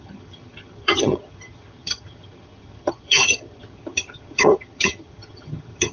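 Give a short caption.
Eating noises: a metal fork clicking and scraping against a ceramic bowl while noodles are twirled, with a few short mouth sounds of eating.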